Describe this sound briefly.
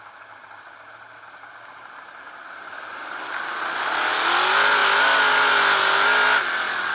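A 360 sprint car's V8 engine, heard from the onboard camera.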